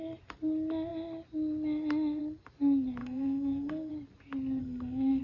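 A voice softly humming a slow tune in a string of held notes with short breaks between them. The pitch dips lower in the middle.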